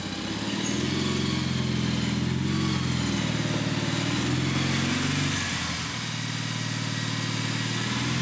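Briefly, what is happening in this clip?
Gravely tractor engine running steadily while plowing snow with a front blade, its pitch dipping and coming back up a few times as it takes the load.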